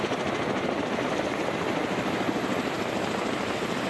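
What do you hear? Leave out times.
Kamov Ka-32 coaxial-rotor helicopter flying overhead, its twin turboshaft engines and contra-rotating rotors making a steady, loud noise.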